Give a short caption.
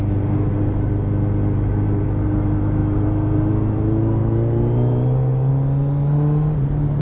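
Suzuki Hayabusa's inline-four engine running under a steady cruising throttle. Its pitch rises and falls with the throttle.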